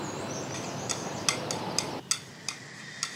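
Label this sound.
chopsticks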